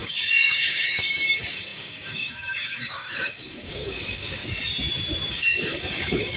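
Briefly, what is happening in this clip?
Freight train of tank cars rolling past close by, its wheels squealing in several high, steady tones that come and go, over the uneven low rumble of the wheels on the rails.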